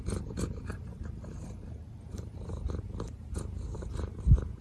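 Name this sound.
cat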